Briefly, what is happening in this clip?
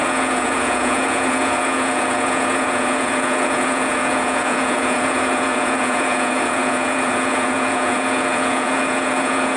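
Milling machine running steadily under a facing cut on a locomotive cylinder casting, its drive giving a constant whine over the cutting noise.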